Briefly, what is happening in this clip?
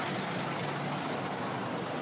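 Steady truck engine and street traffic noise.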